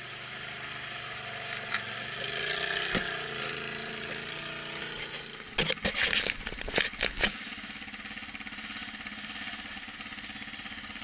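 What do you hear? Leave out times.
Quad bike (ATV) engines running, revving up and down now and then.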